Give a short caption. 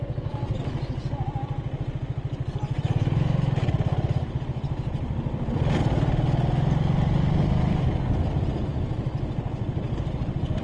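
Small-displacement motorcycle engine running at low road speed.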